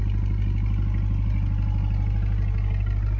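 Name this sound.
car engine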